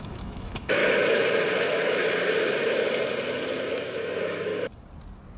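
Car tyres rolling over a gravel driveway. About half a second in, a much louder rushing, scraping noise cuts in suddenly, runs for about four seconds and stops abruptly.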